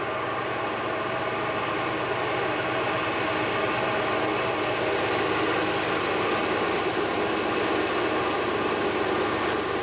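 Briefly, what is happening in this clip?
Freight train led by three GE diesel-electric locomotives, an ES44DC and two Dash 9-44CWs, running past loud and steady with the engines working.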